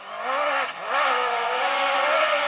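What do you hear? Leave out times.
Off-road rally car's engine revving hard as it drives past close by on a dirt track, its pitch rising and falling with the throttle.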